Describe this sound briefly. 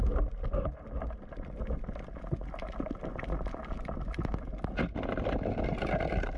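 Underwater sound picked up through an action camera's waterproof housing: water rushing and gurgling over a low rumble, broken by scattered knocks and clicks.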